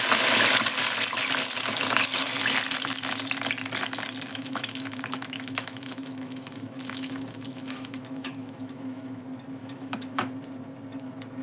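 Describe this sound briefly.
Water poured into hot oil in a steel kadai with fried boiled eggs.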